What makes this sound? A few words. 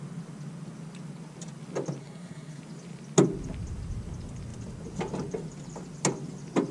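wire handling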